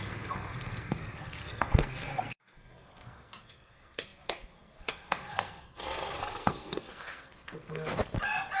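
Water from a garden hose spraying onto a horse, a steady splashing hiss that cuts off abruptly. Then a few sharp clicks and knocks, and near the end a rooster crowing.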